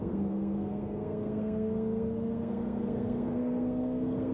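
Toyota 1UZ-FE 4.0-litre V8 pulling under throttle, heard from inside the car's cabin. Its note rises slowly and steadily as the car accelerates.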